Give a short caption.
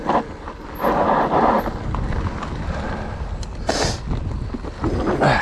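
Riding noise of an e-mountain bike descending a dry dirt singletrack: knobby tyres crunching and rolling over loose dirt and debris, with the bike rattling over the bumps and a steady low rumble. It comes in uneven bursts.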